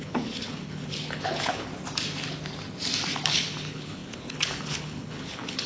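Chihuahua biting and chewing a slice of watermelon: faint, irregular wet crunches and smacking clicks.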